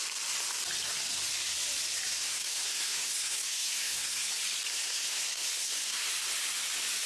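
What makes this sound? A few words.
frying food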